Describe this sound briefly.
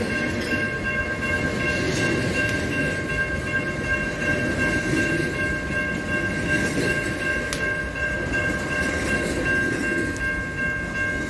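Long freight train of container and box wagons rolling past close by.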